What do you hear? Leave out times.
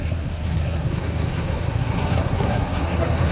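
Ford Bronco Sport SUV's engine running low and steady as it crawls along a dirt trail, growing louder as it approaches, with a few faint ticks.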